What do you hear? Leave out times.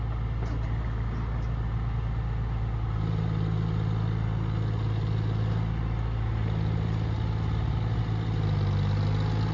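Diesel tractor engines running under load as they pull trolleys through a muddy field. The engine note wavers and shifts for the first part.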